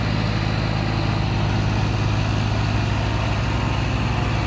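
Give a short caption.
Diesel farm tractor engine running steadily as it hauls a heavily loaded sugarcane trolley, with a strong, even low hum.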